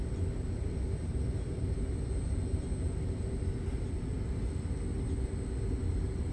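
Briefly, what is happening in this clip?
LG Multi V5 outdoor unit running, a steady low rumble with a constant hum over it.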